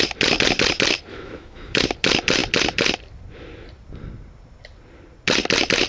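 Gas blowback airsoft gun firing three quick strings of about five shots each, every shot a sharp crack with the slide or bolt cycling.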